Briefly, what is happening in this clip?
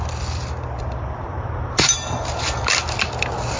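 Spring-powered Daisy BB gun firing at steel targets.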